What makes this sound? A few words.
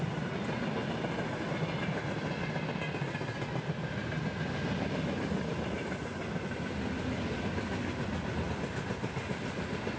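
train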